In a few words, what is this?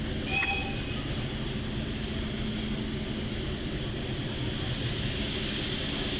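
locomotive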